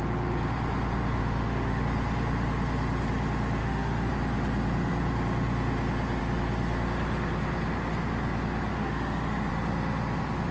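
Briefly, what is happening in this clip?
Boat engine running steadily under way, a loud, even drone with the rush of the churning wake alongside.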